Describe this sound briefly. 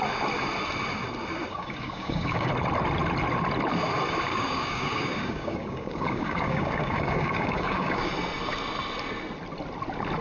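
Scuba diver breathing through a regulator underwater.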